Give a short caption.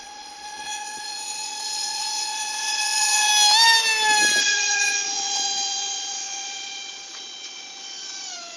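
Motor of a homemade radio-controlled model jet whining steadily in flight.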